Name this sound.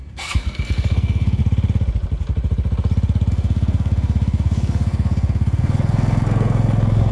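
engine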